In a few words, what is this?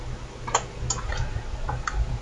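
computer mouse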